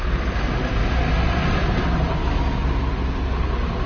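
Fire engine's diesel engine idling, a steady low rumble.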